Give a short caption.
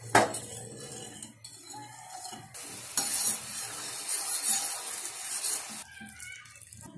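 Metal spoon stirring sugar syrup in a stainless steel saucepan, scraping and tapping against the pan.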